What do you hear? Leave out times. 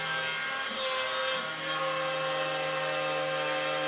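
DeWalt cordless random orbital sander running continuously as it sands the stain off the raised lettering of a carved wooden sign.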